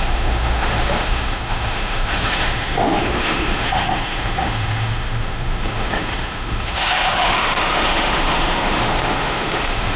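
Egg omelette frying in hot oil in a non-stick pan: a steady sizzle with a few light spatula scrapes. About seven seconds in, the sizzle swells louder for a second or so as the omelette is flipped onto its uncooked side.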